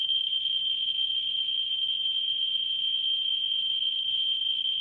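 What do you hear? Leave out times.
Ludlum Model 3 survey meter's audio clicker, fed by a 44-9 pancake probe over torbernite uranium ore, counting so fast that the clicks merge into a steady high-pitched buzz. The very high count rate is the sign of strong beta and gamma radiation from the specimen. The buzz eases slightly as the probe is lifted away from the ore.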